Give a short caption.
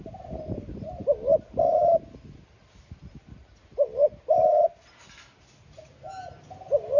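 Spotted dove cooing: several phrases of short coo notes.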